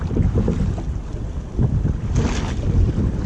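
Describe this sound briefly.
A llaüt being rowed at sea: wind buffets the microphone over the steady rush of water along the hull.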